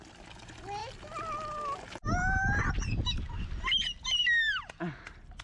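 A toddler's wordless high-pitched calls and squeals, the loudest about two seconds in and again near four seconds with a falling pitch, over the faint splash of water running from a playground tap spout into a stone basin.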